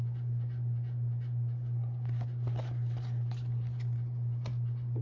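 A steady low hum, with faint papery flicks and rustles of trading cards being handled and flipped through by hand, clustered in the middle of the stretch.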